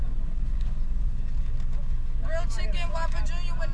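A car engine idling, a steady low hum heard from inside the car's cabin. A voice starts speaking a little past halfway.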